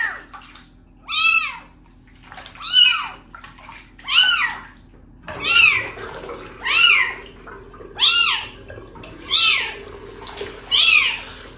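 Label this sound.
kitten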